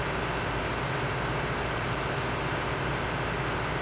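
Steady low hum under an even hiss, a constant drone with no distinct events.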